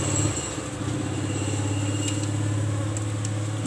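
A steady low hum that dips briefly about half a second in, with a few faint ticks.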